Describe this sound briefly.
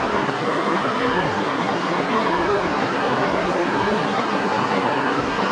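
River water rushing steadily, an even hiss with no change.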